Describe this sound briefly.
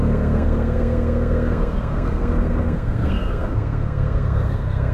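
Bajaj Pulsar F250's single-cylinder engine running under way, its pitch rising and falling several times with the throttle, over steady wind noise.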